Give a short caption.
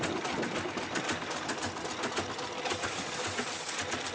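Steam roller running as it is driven along: the steady hiss of steam mixed with a fast, uneven clatter of clicks and knocks from its moving engine and gearing, with louder bursts of steam hiss now and then.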